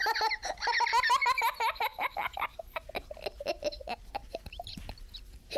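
A young child giggling and laughing: a high-pitched run of laughter in the first few seconds, breaking into short, choppy giggles.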